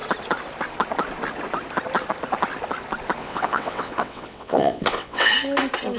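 White domestic ducks quacking in many quick, short calls. About four and a half seconds in, this gives way to louder clinking of dishes and cutlery, with a voice.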